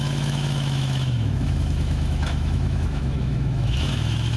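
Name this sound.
truck engine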